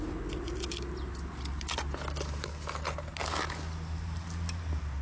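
An engine humming steadily at a low pitch for a few seconds, then fading near the end, with scattered sharp clicks over it.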